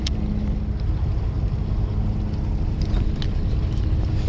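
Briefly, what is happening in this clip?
Fishing boat's engine running with a steady low rumble, with a few faint clicks over it.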